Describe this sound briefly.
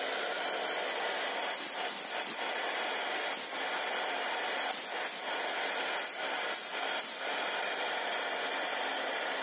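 CNC router spindle milling letters into a block of wood.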